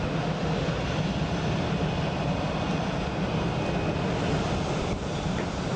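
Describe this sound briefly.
Airbus A320's twin jet engines running at low taxi power as the airliner rolls along the taxiway, a steady, even engine noise.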